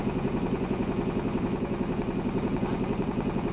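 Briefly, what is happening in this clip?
A wooden ferry boat's engine running steadily under way, a constant throbbing drone that holds one pitch.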